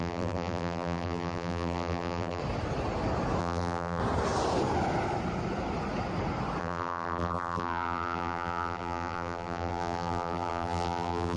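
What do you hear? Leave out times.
Loaded sugarcane bins of a narrow-gauge cane train rolling past in a long rake: a steady rumble and clatter of steel wheels on rail. It swells louder a few times.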